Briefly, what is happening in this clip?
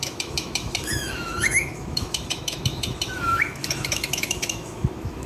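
Indian ringneck parrots calling: about four short squawks that slide down or up in pitch, separated by bursts of rapid clicking.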